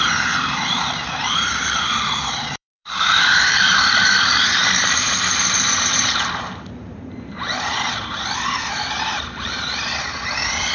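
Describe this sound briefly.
Electric motor and gearbox of a WLtoys A959B RC buggy whining, the pitch repeatedly rising and falling with the throttle as its four wheels spin and slide on ice.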